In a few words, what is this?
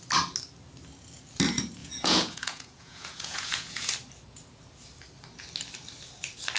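scissors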